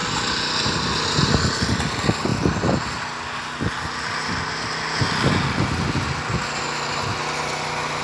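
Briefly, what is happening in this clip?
Engine of a concrete power trowel running steadily while it smooths a fresh concrete slab.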